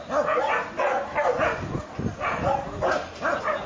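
Several dogs barking over one another, a rapid run of barks coming several times a second without a break.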